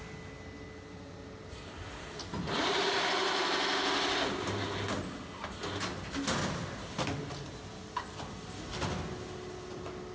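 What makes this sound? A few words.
film winder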